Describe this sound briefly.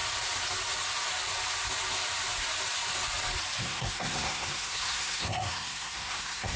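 Ground meat with diced peppers and onion sizzling steadily in a frying pan.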